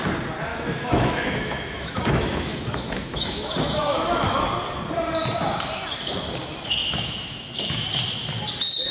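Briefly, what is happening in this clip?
Basketball bouncing on a gym's hardwood court during a game, with voices from players and spectators echoing in the large hall.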